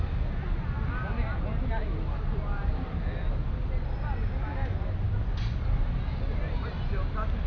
仁愛兒童公園, New Taipei City - in the Park
in the Park, Traffic sound, Child, sound of the birds, A group of old people are playing chess